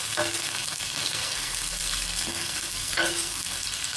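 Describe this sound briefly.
Shell-on shrimp sizzling in hot olive oil in a wok while a spatula stirs and turns them, with several sharp knocks and scrapes of the spatula against the pan.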